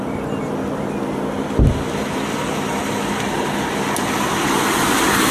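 Outdoor ambience with a motor vehicle on a nearby road, its noise swelling over the last few seconds as it comes closer. A single low thump about a second in.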